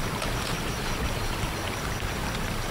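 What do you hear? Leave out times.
Outdoor ambience.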